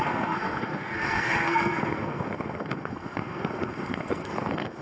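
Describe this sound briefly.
Road traffic passing on a busy multi-lane road, a steady rush of car tyre and engine noise.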